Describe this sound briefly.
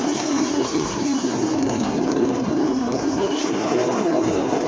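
Short-track stock cars racing around the oval, their engines running hard. The engine note sinks slowly through the first part.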